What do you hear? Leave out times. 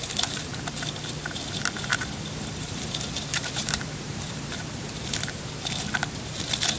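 Winter white dwarf hamster nibbling seeds off a sprig of spray millet: a faint, irregular run of tiny crunchy clicks over a low steady hum.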